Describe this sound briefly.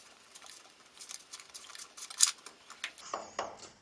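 Hand wrench clicking and clinking against the metal nuts of the cable fittings on a machine's electrical box as the stuck nuts are worked loose.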